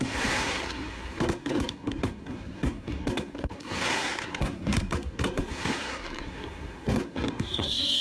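Fireworks display: aerial shells banging in quick, irregular succession, with crackling glitter bursts swelling in between. Near the end a high whistle starts and slowly falls in pitch.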